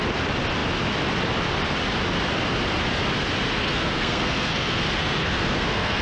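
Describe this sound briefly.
Steady rush of wind on the microphone of a motorcycle-mounted camera at highway speed, with no clear engine note rising above it.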